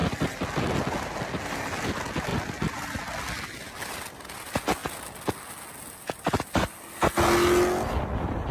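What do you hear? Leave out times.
Cars travelling at highway speed: steady road and tyre noise with gusty wind buffeting the microphone.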